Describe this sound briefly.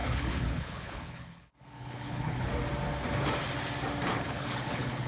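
Liebherr R 950 high-reach demolition excavator running steadily under load while its hydraulic crusher jaws break into the concrete of the upper floors, with a few sharp crunches and knocks.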